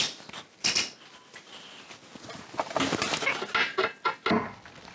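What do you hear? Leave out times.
Scattered handling clicks and rustles.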